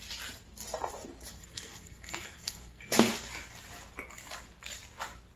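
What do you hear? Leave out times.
A slice of pizza being torn from the pie, close up: the crisp crust crackling and rustling in a run of short noises.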